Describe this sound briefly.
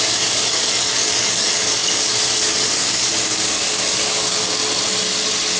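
Tap water running into a bathroom sink.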